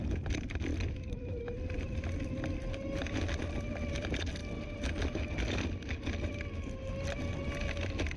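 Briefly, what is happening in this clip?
Electric scooter ridden over a rough woodland dirt trail: the motor whines steadily, its pitch slowly rising and falling with speed, over constant clattering and knocking from the frame jolting on roots and bumps and a low rumble.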